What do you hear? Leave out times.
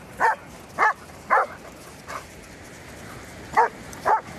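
A dog barking in play, six short sharp barks mostly in pairs.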